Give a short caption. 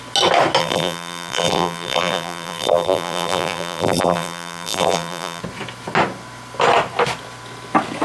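An angle grinder, its grinding discs and a small metal wrench being packed into a hard plastic tool case: irregular clunks, clatters and rattles of metal against plastic.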